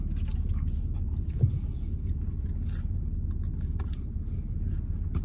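Steady low rumble inside a car, with a few faint small clicks and a light knock about a second in.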